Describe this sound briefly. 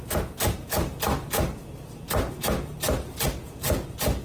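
Chef's knife chopping fresh parsley very small on a cutting board.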